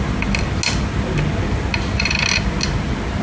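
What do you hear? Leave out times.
Small steel ball bearings clicking against one another and being set down on a wooden board: a few separate sharp clicks.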